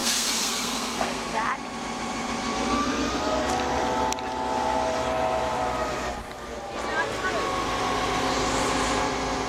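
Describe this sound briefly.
Diesel locomotive engine running as the locomotive moves past, a steady multi-tone drone.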